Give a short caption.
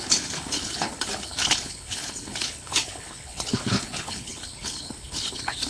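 Scattered light clinks and knocks of cooking utensils, charcoal and a metal grill being handled, coming at an uneven pace.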